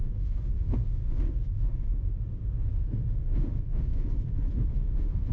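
Steady low rumble of wind buffeting the microphone on a moving motorcycle, with the bike running underneath.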